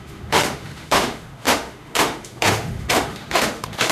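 Stepping: stomps and claps striking a steady beat about twice a second, each hit echoing briefly, with a quick double hit about three seconds in.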